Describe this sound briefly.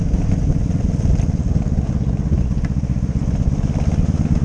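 Motorcycle engine running steadily at an even, low pace, heard from on the bike, with a few light clicks over the rough road.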